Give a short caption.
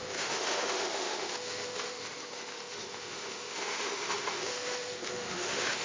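Bagless upright vacuum cleaner switched on.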